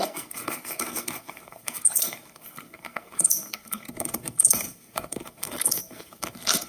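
Capuchin monkey handling and mouthing a plastic screw-top bottle cap: a busy run of small plastic clicks, scrapes and gnawing, with short, very high squeaks about every second or so.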